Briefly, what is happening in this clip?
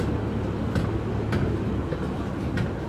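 Miniature railway train running, heard from an open passenger carriage: a steady rumble of wheels on the track with light clicks.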